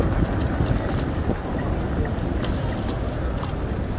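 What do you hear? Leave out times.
City street traffic: a steady low rumble of passing vehicles, with scattered light clicks and rattles.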